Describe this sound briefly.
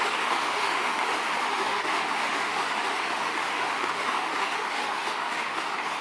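A large auditorium audience applauding, a dense, steady clatter of many hands.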